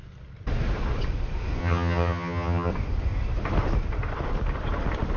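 Wind buffeting the camera microphone and mountain bike tyres rumbling over a dirt track as the bike rolls in and picks up speed, starting suddenly about half a second in, with irregular knocks from bumps in the track.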